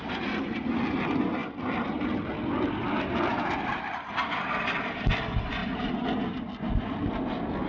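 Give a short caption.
Aircraft engine noise from military aircraft flying over the airfield.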